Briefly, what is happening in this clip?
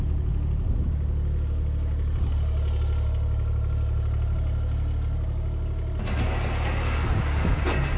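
A vehicle engine idling steadily, with a few sharp metal clicks and clanks.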